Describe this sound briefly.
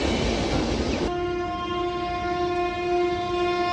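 An express train passing at speed through a station, with a dense steady rumble from its wheels and coaches.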